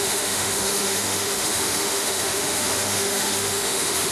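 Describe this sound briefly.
Chinese mini lathe on a converted belt drive, running steadily at 540 rpm while milling steel. The motor and belt drive make an even hum with a clear steady tone.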